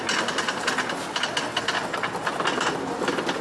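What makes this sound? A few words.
street clatter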